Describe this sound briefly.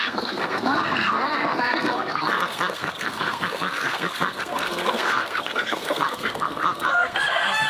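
A large flock of chickens and domestic ducks calling over one another, with hens clucking and ducks quacking in a dense, continuous din while they are fed.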